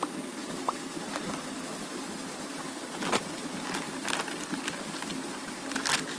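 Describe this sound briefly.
Steady outdoor background hiss by a still lake.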